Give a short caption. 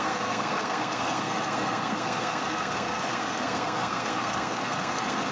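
Atlas 10-inch turret lathe running under power while its tool cuts a spinning half-inch steel bar in a bevel-and-parting operation: a steady, even machining noise with a faint constant whine.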